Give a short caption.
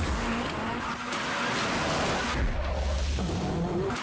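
Ford Fiesta rally car's turbocharged four-cylinder engine revving hard, its pitch rising and falling with the throttle, while the tyres screech through a smoking drift.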